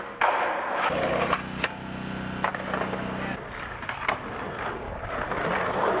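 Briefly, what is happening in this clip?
Skateboard wheels rolling over concrete, broken again and again by sharp clacks of boards popping and landing, from several skate clips cut together.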